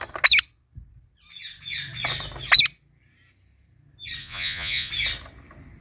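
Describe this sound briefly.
Alexandrine parakeets calling: a string of short, shrill squawks, some single and sharp, others in quick runs of rapid repeated notes.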